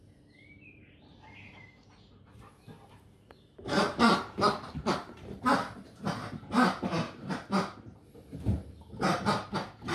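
A dog's squeaky toy pig being squeezed and chewed, giving a loud rapid run of irregular squeaks that starts about three and a half seconds in.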